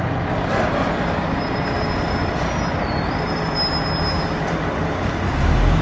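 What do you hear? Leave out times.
Fire engine's diesel engine rumbling as it pulls out onto the street.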